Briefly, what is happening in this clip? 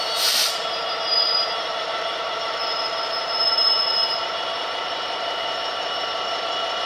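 Class 66 diesel locomotive's two-stroke V12 engine idling, a steady drone with a whine on top.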